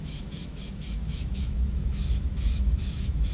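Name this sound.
bird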